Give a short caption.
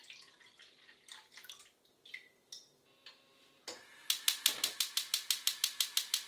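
Liquid poured from a glass measuring jug into a stainless steel saucepan, splashing and trickling.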